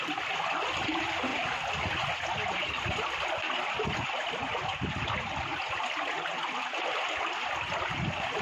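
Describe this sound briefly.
Steady rushing of water pouring through a narrow concrete channel.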